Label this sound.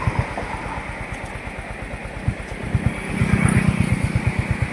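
vehicle engine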